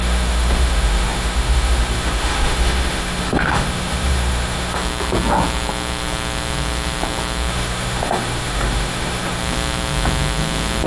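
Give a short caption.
Steady electrical hum.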